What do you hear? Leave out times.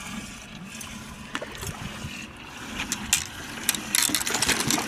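Water splashing and lapping beside a boat.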